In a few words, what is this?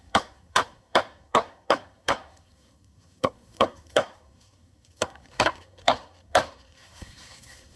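wood chopping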